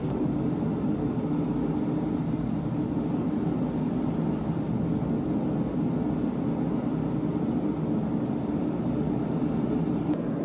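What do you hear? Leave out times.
Propane forge burner running with a loud, steady rushing noise.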